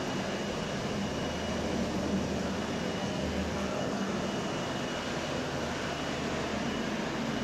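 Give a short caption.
Armitage Shanks toilet with a wall push-button flush, flushing.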